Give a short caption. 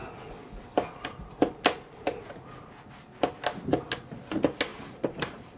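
A dozen or so faint, short clicks of keys being pressed on a corded desk telephone's keypad while a number is dialled, spaced unevenly, over near silence.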